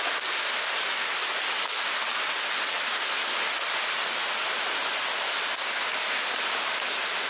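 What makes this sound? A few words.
insect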